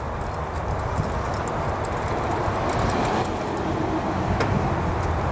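Steady background road-traffic noise, with a few faint metallic clicks from a socket and extension turning out a finger-tight spark plug on a Honda 3.5 V6.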